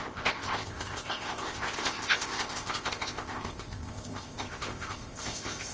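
Kitchen knife knocking on a plastic cutting board while slicing sausage, a run of light, irregular taps.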